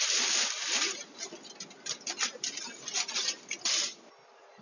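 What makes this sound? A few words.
aluminium foil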